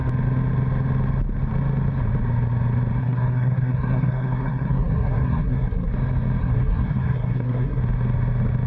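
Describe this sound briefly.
Honda CBR1100XX Blackbird's inline-four engine on the move.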